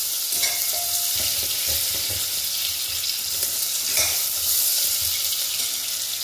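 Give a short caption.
Sliced onions sizzling as they fry in hot oil in a pressure cooker, with a metal ladle scraping and clinking against the pot now and then as they are stirred.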